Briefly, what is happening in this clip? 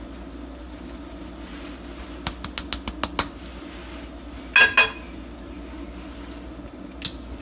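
Kitchen utensils and containers being handled: a quick run of about seven light clicks.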